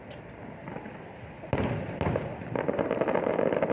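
Aerial fireworks bursting. After a quieter start, one sharp bang comes under two seconds in and a second about half a second later. Then a rapid string of crackling pops runs on toward the end.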